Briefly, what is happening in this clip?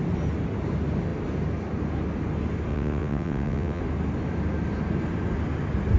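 Steady low, distant rumble of a British Airways Boeing 777-300ER's GE90 jet engines as the airliner moves along the airfield.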